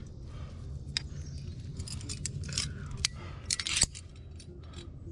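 Trad climbing rack clinking: metal cams and carabiners jangle and knock together as the climber handles gear on lead, with the sharpest clack about four seconds in. A steady low rumble runs underneath.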